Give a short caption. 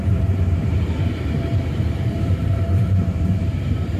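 ICE high-speed electric train rolling along the platform.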